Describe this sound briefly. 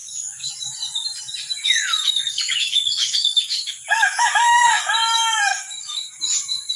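Small birds chirping and twittering in quick high notes throughout.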